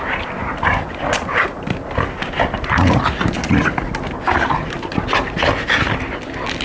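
Two young dogs play-fighting, giving a quick, irregular run of short dog sounds mixed with scuffling.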